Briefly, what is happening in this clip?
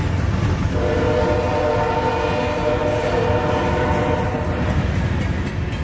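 Freight diesel locomotives rumble as they approach and pass, while the lead GE ES44AC's air horn sounds two long blasts, a short one and a final long one: the grade-crossing signal.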